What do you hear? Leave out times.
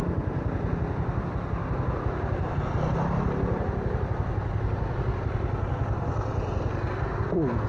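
Motorcycle engine running steadily while riding.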